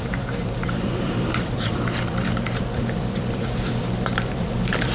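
A few faint, small clicks of the plastic camera grip being handled while its rear button is tried, over a low steady hum.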